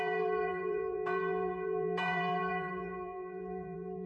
Rue du 13 Août, Tourouvre au Perche, France - Tourouvre au Perche - Église St-Aubin
Tourouvre au Perche (Orne)
Église St-Aubin
Volée cloche 3